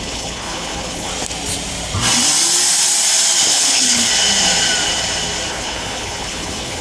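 Train restroom toilet flushing: a sudden loud rush of air about one and a half seconds in, with a motor whine that rises and then falls, fading out over the next few seconds over the car's steady running rumble.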